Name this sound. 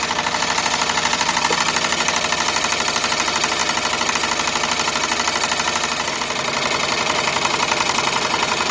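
steam engine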